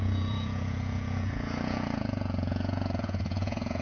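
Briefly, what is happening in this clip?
Traffic on a narrow rural road: vehicle engines passing, with two louder swells as vehicles go by close.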